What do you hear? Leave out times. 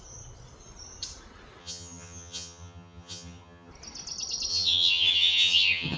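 A songbird singing.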